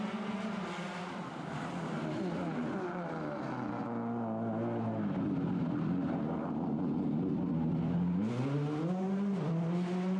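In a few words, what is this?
rally car engine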